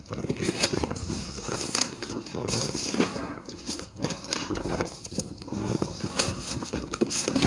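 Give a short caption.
Sheets of paper being lifted, shuffled and turned over, rustling and crackling irregularly.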